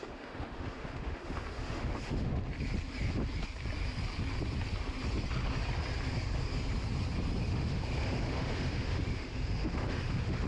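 Wind buffeting the action camera's microphone with the rumble of mountain bike tyres rolling over a dirt trail on a descent. The rumble grows louder about a second in and stays loud.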